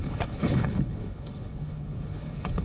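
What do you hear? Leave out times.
Something moving through dry leaves and brush.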